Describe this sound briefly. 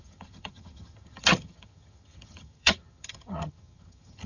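Irregular light clicks, taps and plastic crinkles from clear photopolymer stamps being handled in their plastic sleeve and set on an acrylic stamping block.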